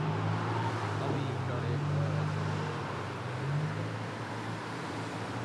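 Road traffic: a motor vehicle engine running, its pitch rising twice, over faint distant voices.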